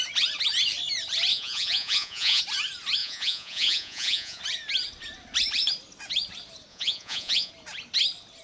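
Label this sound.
parakeet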